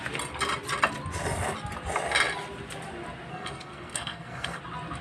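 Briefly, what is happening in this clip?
Eating sounds: chopsticks and spoons clicking against ceramic bowls.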